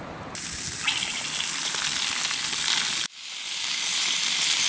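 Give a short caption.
Brook trout frying in a pan over a campfire: a loud, steady sizzle.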